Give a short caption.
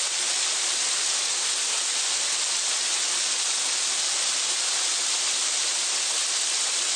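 A small waterfall pouring into a rock pool: a steady, unbroken rushing hiss of falling water.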